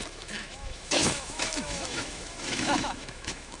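A snowboard hitting the snow hard about a second in as the rider lands a jump over a tyre and goes down, after a smaller knock right at the start.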